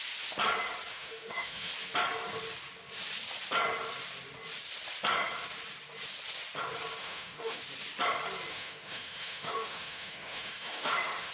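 A lifter's forceful breathing, puffing about once a second through a set of stiff-legged deadlifts under a 365 lb bar loaded with 300 lb of chain. Mixed in are the chains hanging from the barbell clinking as they lift off and settle back on the floor with each rep.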